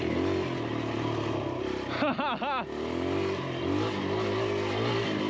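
Kawasaki KLX dirt bike's single-cylinder four-stroke engine running on a trail ride, its pitch rising and falling with the throttle. A short laugh from the rider comes about two seconds in.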